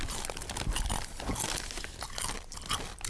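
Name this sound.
chewing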